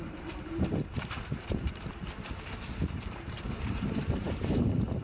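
Wind buffeting the microphone on a moving electric bike, with irregular knocks and rattles as the bike bounces over rough grass.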